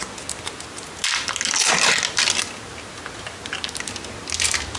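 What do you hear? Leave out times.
Foil wrapper of a Kiri cream cheese portion being torn and crinkled open by hand.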